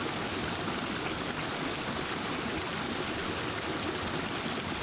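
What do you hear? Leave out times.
Shallow rocky stream running steadily, water splashing and rippling over stones.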